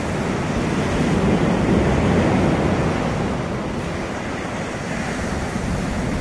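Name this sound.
ocean waves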